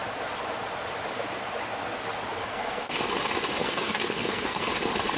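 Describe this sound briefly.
Steady rushing of flowing stream water, its tone shifting abruptly a few times.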